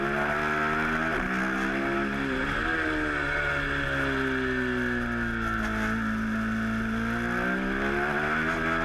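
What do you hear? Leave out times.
Ducati Monster 1200's 1198 cc L-twin engine at full race pace: it climbs in pitch under hard acceleration, drops sharply at upshifts, and falls away under braking, several times over. Steady wind noise rushes under it throughout.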